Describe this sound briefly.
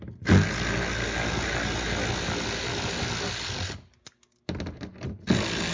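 Harbor Freight Earthquake XT 12-volt cordless 3/8-inch ratchet whirring as it spins out the underbody panel's bolts.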